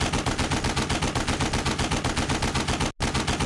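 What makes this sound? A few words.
gunfire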